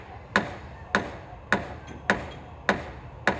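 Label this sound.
hammer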